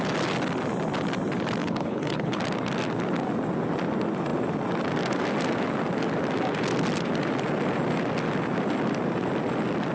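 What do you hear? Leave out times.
Wind rushing over the microphone of a Bajaj Pulsar NS200 motorcycle under way, with the bike's engine running underneath. The rush is steady.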